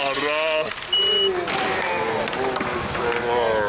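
Excited shouting and chatter from several skaters at a concrete skatepark, with a few sharp skateboard clacks about halfway through.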